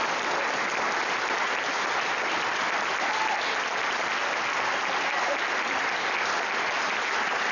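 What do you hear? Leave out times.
A hall audience applauding: dense, steady clapping that keeps an even level throughout.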